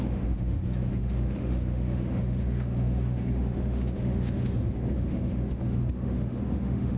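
An engine running at a steady low drone, even in pitch, with faint light clicks over it.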